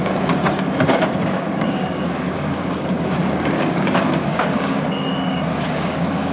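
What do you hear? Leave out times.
Kubota SVL75 compact track loader running steadily under load as it drives up on its rear tracks over gravel, its rubber tracks crunching and clattering on the stones.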